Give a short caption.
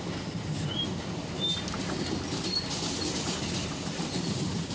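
Inside a moving R160B Siemens subway car: a steady loud rumble of wheels and running gear on the track, with clickety-clack from the rails.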